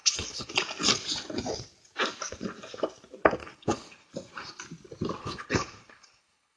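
Printed cardboard game board being handled, turned over and slid across a table: irregular rustling and scraping that stops about six seconds in.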